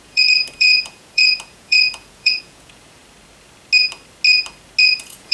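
Cheap 18650 battery spot welder board beeping as the welding leads are pressed to the nickel strip: short high beeps, each with a faint click, five about half a second apart, a pause, then four more. The welds are not taking, which the owner puts down to the welder's battery being too dead.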